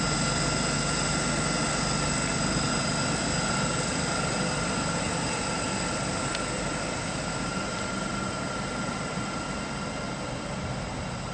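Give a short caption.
LNER Class 801 Azuma electric train running past the platform close by: a steady rumble with several high, steady whining tones from its electric traction equipment.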